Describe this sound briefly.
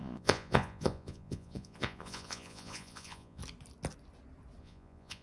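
Wooden spoons stirring and scraping a thick, sticky chili-paste marinade in a stainless steel bowl.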